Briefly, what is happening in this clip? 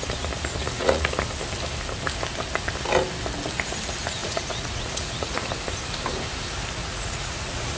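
Chickpea falafel patties deep-frying in hot oil.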